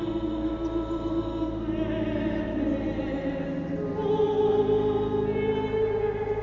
Duomo di Catania, Piazza Duomo, 95121 Catania CT, Italia (latitude: 37.50238 longitude: 15.08786)
si canta per lottava di S. Agata
Italia, European Union